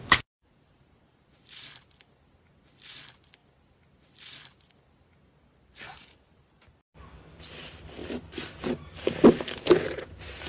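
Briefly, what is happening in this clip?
Slime being poked, squeezed and pressed by hand, giving a run of sharp, irregular crackles and pops.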